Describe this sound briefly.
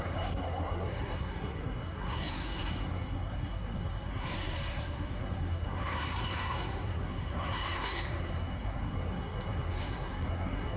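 Northern Class 158 diesel multiple unit drawing into the platform.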